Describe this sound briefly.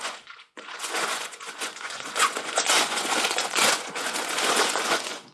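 Packaging being crinkled and torn open by hand in rustling bursts.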